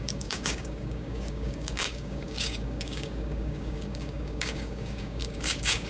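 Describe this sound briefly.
Fresh collard green leaves being handled, giving a few short crisp crinkles and squeaks, scattered and irregular.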